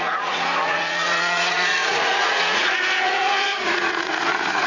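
Aprilia RS3 'Cube' 990 cc inline-three four-stroke MotoGP engine at high revs, climbing in pitch as the bike approaches. About four seconds in it passes close by and the pitch drops sharply.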